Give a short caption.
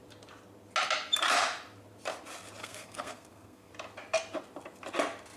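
Hard plastic and metal parts of a power wheelchair's backrest and armrests being handled: scattered knocks, clicks and short rattles.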